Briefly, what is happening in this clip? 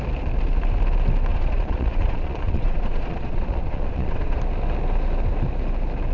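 Taxi driving through heavy rain, heard from inside the cabin: a steady rumble of engine and tyres on the wet road, with rain pelting the roof and windscreen.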